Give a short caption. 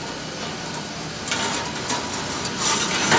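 Light metallic clinking and scraping of thin steel ceiling-hanger wire being handled overhead.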